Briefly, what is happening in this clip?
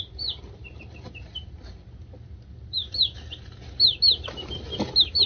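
Two-week-old chicks (Cream Crested Legbar, Buff Orpington, Black Sexlink and silkie) peeping in short high chirps, often two or three in quick succession, busiest in two spells with quieter gaps. A few soft knocks come in between.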